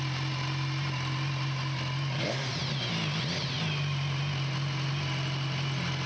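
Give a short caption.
BMW S 1000 XR's 999 cc inline-four, on its stock exhaust, idling steadily and blipped by the throttle a few times.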